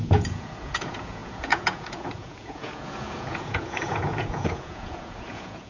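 Sharp metal clicks and clanks of a hand starting crank being fitted to and worked on the single-cylinder diesel engine of a công nông farm tractor, loudest near the start; the engine does not catch.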